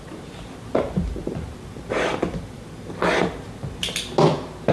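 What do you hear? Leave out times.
Cardboard trading-card boxes being handled, moved and opened by hand: about a dozen short scrapes, rustles and crinkles.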